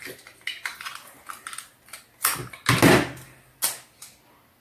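Double-sided tape being handled: small crackles and clicks, then two louder sharp noises about two and a half and three seconds in, and a shorter one just before four seconds.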